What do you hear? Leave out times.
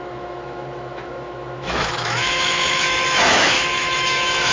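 Table saw running and cutting a slot into a wooden board in repeated passes.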